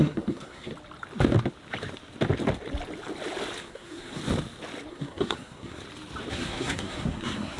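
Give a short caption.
Royalex canoe being hauled ashore.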